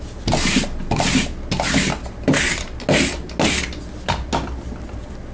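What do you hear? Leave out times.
Gloved hands sliding trading cards and rubbing across a table mat.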